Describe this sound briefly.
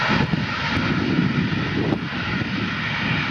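Aircraft engine noise from a passing airplane.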